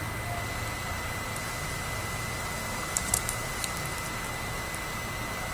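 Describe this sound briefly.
Steady hiss with a constant thin high whine, the self-noise of a low-quality recording setup.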